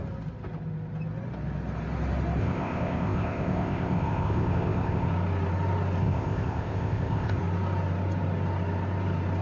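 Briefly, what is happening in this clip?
Tractor engine running steadily under load while towing a disc harrow through tilled soil.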